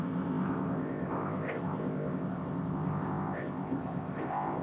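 Twin Allison V-12 engines of a Lockheed P-38 Lightning in flight, a steady drone with the aircraft on landing approach, gear down.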